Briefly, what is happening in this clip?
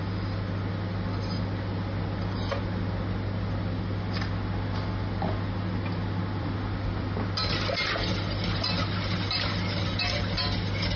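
A wire whisk stirring milk and cream in a stainless steel saucepan.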